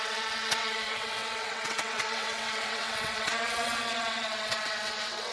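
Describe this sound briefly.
Hexacopter's electric motors and propellers whining steadily as it hovers, with a few faint pops as the Roman candles mounted on it fire.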